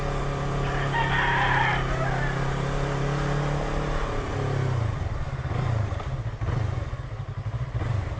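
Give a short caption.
Motorcycle engine running as it rides.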